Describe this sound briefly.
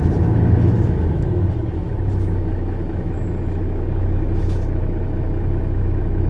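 Mercedes-Benz O 530 Citaro bus's engine running with a steady low drone, with a few faint ticks.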